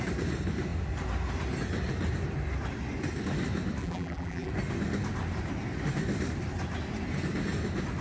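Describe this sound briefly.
Intermodal freight train's double-stack well cars rolling past close by: a steady rumble of steel wheels on the rails with repeated clicking of the wheels.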